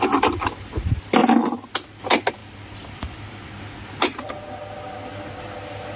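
Scooter ignition key and key ring being fitted and worked in a newly installed lock set: rattling, jangling and clicks over the first couple of seconds, then one sharp click as the key is turned on about four seconds in, followed by a faint steady hum for about two seconds as the ignition comes on.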